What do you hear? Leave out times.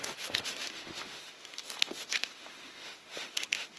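Fillet knife cutting and scraping a frozen crappie on a rock: irregular crunching and crackling.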